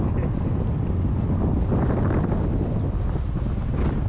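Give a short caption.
Steady, loud wind rushing over the microphone of a handheld camera on a tandem paraglider in flight, a continuous low rumble of buffeting air.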